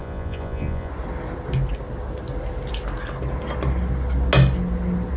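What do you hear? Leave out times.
Knife and fork cutting into a soft, cheesy cauliflower gratin on a plate, with faint scattered clicks of the cutlery.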